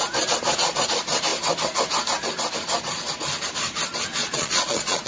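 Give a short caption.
Red oil pastel rubbed back and forth on paper in quick, even shading strokes: a faint rasping scrape.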